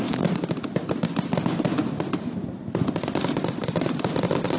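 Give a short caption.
Aerial fireworks display: a few scattered bangs.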